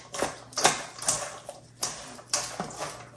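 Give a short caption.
Utensils clicking and knocking against a mixing bowl as a shredded cabbage, carrot and jicama slaw is tossed with its dressing.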